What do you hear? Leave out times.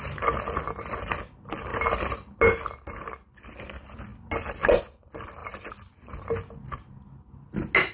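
Fruit salad being mixed in a glass bowl: wet rustling and scraping, broken by several sharp clinks against the glass.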